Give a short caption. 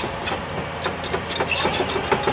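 2010 Hyundai Robex 300LC crawler excavator's diesel engine running steadily.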